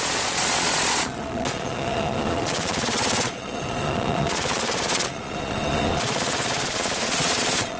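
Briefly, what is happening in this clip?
Helicopter door guns firing many long bursts, chiefly a GAU-17/A electric minigun whose rate of fire blends each burst into one continuous ripping buzz. Between bursts a UH-1Y Venom helicopter's steady turbine whine and rotor noise come through.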